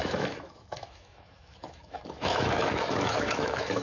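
Dry baked clay and fuller's earth being crunched: loud crackling and splintering, briefly at the start and again in a longer burst of a second and a half near the end.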